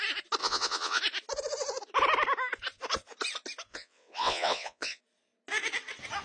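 Repeated bursts of laughter, short pulsed giggles and chuckles. It stops briefly about five seconds in, then a steady rushing noise starts about five and a half seconds in.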